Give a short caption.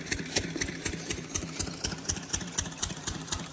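Single-cylinder stationary diesel engine of an irrigation pump set running steadily under load, with an even, fast beat of firing strokes.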